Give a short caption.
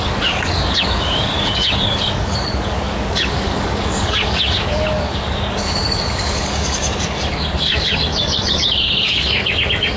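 Several birds singing and chirping in short, varied calls over a steady outdoor hiss.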